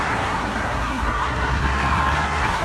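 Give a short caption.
A siren wailing, its pitch slowly rising and falling, over a steady traffic rumble.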